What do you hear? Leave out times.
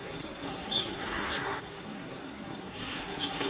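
Common kingfisher calling with thin, high notes: a few single calls.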